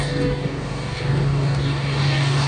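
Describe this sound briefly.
Alexander Dennis Enviro200 single-deck diesel bus idling at a stop.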